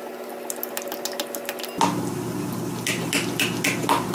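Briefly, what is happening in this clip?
Silicone spatula stirring thick dark chocolate ganache in a glass bowl.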